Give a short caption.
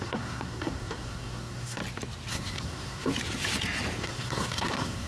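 Gloss-black plastic fog light trim bezel being pressed and worked into a 2022 Corolla hatchback's front bumper by hand: irregular plastic clicks, taps and rubbing.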